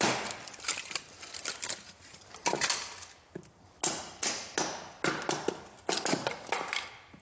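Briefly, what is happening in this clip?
A small hand-forged axe chopping and splitting kindling off a hard piece of wood on a splitting stump.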